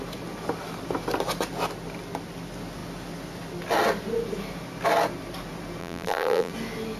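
Two hobby RC servos driving a pen-plotter's five-bar arm linkage, whirring in three short bursts about a second apart as the pen is swung along each stroke of the drawing. Before that, a few light clicks and rustles as the paper and pen are handled.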